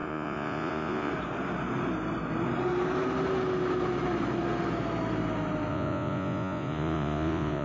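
JCB backhoe loader's diesel engine working hard as the front bucket pushes into a pile of soil, its note rising about two and a half seconds in and then slowly sagging.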